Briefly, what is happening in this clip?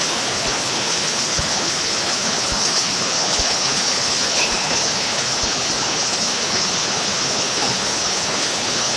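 Muddy floodwater in a swollen wadi rushing past, a loud, steady rush of water that never lets up.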